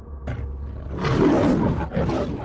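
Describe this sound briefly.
Tiger roaring and growling in several separate bouts.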